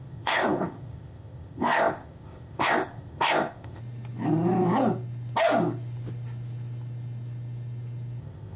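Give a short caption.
Scottish terrier puppy barking at a toy pacifier: about fifteen sharp barks at irregular intervals, a few of them longer and drawn out.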